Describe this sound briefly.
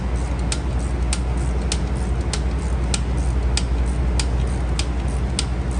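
Rhythmic clicking as a wrench turns back the adjuster of a Bendix air disc brake caliper to retract the pads.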